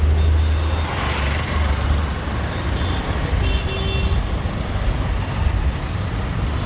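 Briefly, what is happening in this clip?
Busy road traffic passing: a steady low rumble of engines and tyres from cars, buses, auto rickshaws and motorbikes.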